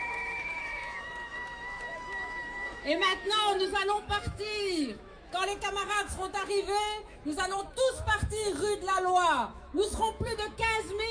Brussels, Manifestation in front of Electrabel.
Manifestation devant Electrabel.
Brussels, Belgium